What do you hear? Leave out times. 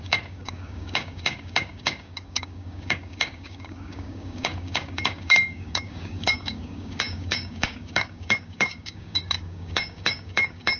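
Hammer blows on a screwdriver, driving a rust-seized brake piston out of a BMW 7 Series rear brake caliper.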